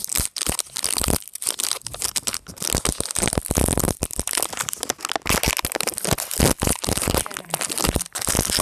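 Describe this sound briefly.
Panini football trading card pack's wrapper being torn open and crinkled in the hands, an irregular run of crackles and rustles.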